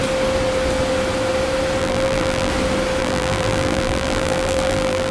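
A faint, steady pure tone at a middle pitch, one unchanging note, over low background hiss.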